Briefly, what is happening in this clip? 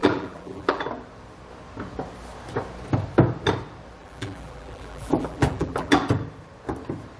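Metal spacer block being worked into a tight gap between a truck frame bracket and the bed floor, around a carriage bolt: irregular metal clinks and knocks.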